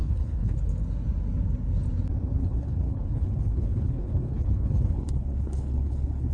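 Steady low rumble of road and engine noise heard inside a moving Mahindra XUV500 at highway speed.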